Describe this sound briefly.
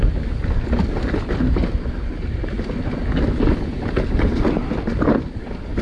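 Mountain bike ridden down a rocky technical trail: wind rumbling on the microphone over the rolling of knobby tyres on dirt and rock.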